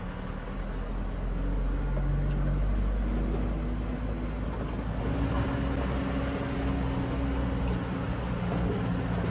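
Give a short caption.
Mitsubishi Fuso Canter light truck's engine running, heard from inside the cab while driving, with road noise. The engine note shifts several times.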